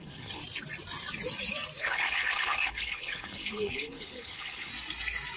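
Hands washing wet chive roots: a short burst of quick wet rubbing and splashing about one and a half seconds in, otherwise faint.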